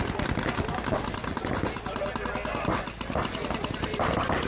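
Paintball markers firing in rapid streams, a dense rattle of many pops a second from several guns at once, with a few louder single shots.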